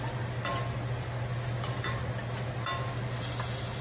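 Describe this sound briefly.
Onion slices sizzling in a non-stick saucepan while a wooden spatula stirs them, knocking against the pan several times with short ringing taps.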